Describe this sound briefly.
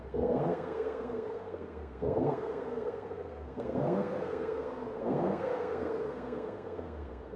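Porsche Macan S's 3.0-litre twin-turbo V6 through its factory exhaust, revved from idle in short throttle blips, each rising sharply and falling back. About six blips come in quick succession.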